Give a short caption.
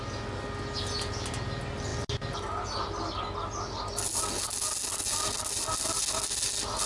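Stick-welding arc from an E6013 electrode on steel.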